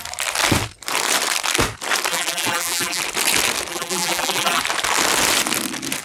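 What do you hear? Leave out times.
Clear plastic garment packet crinkling and rustling as a folded suit is handled and slid out of it, with a few dull knocks on the table in between.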